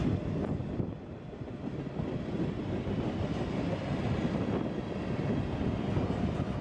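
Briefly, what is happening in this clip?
Long freight train's cars rolling steadily past: steel wheels rumbling and clattering over the rail joints.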